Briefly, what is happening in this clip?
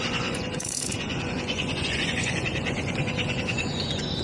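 Songbirds singing and trilling in a dawn chorus, with a few sharp clicks and knocks of fishing tackle being handled.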